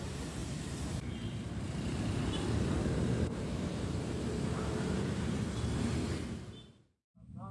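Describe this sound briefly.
Road traffic on a wet street.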